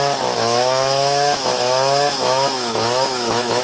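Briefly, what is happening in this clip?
Stihl 070 two-stroke chainsaw ripping lengthwise through a hardwood log in a freehand milling cut.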